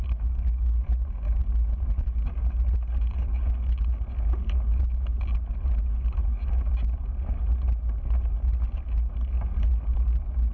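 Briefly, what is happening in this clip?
Mountain bike rolling down a dirt singletrack: heavy wind rumble on the microphone over the tyre noise, with scattered clicks and rattles from the bike over bumps.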